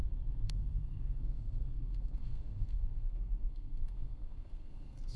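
Steady low rumble of a car being driven, heard from inside the cabin, with a single sharp click about half a second in.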